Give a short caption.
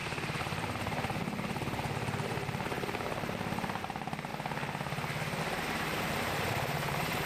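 UH-60 Black Hawk military helicopter running on the ground with its main rotor turning, a steady loud rotor beat over turbine whine.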